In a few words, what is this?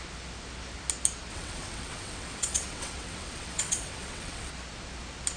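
computer mouse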